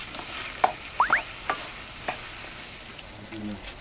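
Sliced peppers, onion and tomato frying in a pan while a wooden spatula stirs them, with a few light knocks of the spatula against the pan and a short rising squeak about a second in.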